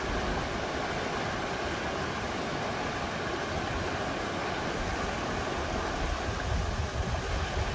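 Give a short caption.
Steady rush of a mountain stream.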